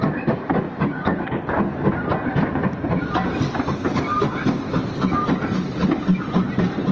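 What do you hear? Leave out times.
A GWR tank steam locomotive and its train of coaches passing close by at low speed.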